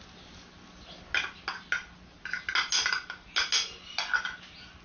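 Spoon clinking against a bowl in about ten irregular, sharp knocks, starting about a second in.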